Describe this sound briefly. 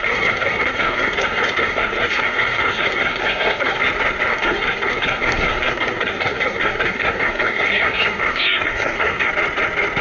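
Vintage tractor engine running steadily under way through a hayfield, with a fine even pulse from its firing.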